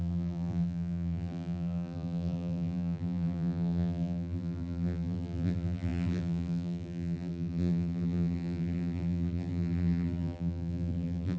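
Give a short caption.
Off-road vehicle engines, a 4x4 and quad bikes, running at low revs, with scattered clicks and knocks.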